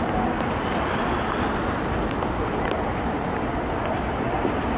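Distant approaching train heard as a steady noise with no clear rhythm, with a few faint clicks.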